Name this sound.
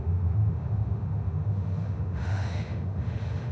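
breathing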